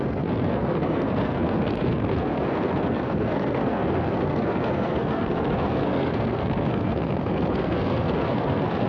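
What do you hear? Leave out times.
Steady wind rush on the microphone of a moving vehicle, with the vehicle's running noise underneath.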